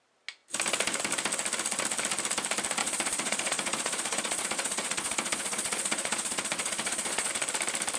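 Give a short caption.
Breaker/hammer attachment of a 1/16-scale Double E RC excavator hammering its metal striker rapidly into a chunk of clay.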